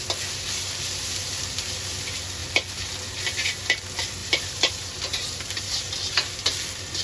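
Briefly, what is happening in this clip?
Metal spatula scraping and clacking against a steel wok as egg and greens are stir-fried, over a steady low hum.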